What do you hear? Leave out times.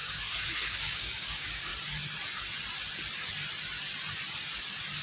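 A steady airy hiss.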